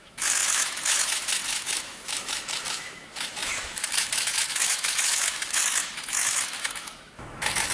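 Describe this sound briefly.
Press photographers' camera shutters firing in rapid bursts of clicks, burst after burst.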